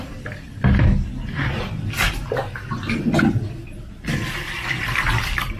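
Water splashing and sloshing in a plastic basin as hands swish and rub wild garlic (Allium macrostemon) to wash the soil from its roots. There is one loud knock about half a second in, then small splashes, and a longer spell of swishing in the second half.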